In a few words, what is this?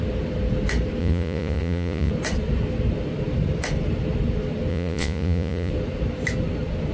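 flintknapping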